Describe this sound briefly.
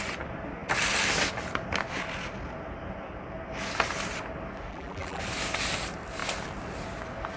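Sheets of paper rustling in a few short bursts as pages are handled, with some faint clicks over a low room hum.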